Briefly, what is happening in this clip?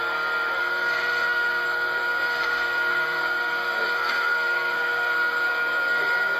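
Radio-controlled model boat's motor running continuously with a steady whine, heard from on board.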